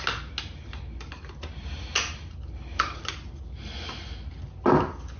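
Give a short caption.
Scattered sharp clicks and taps from hand work on an automotive wiring harness and its connectors.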